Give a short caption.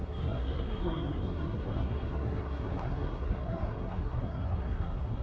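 Steady low rumble of wind and road noise from a moving vehicle in street traffic.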